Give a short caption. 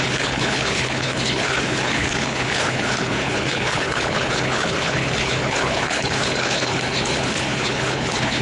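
Plastic courier mailer bag crinkling and crackling as hands handle it and open it, over a steady low hum.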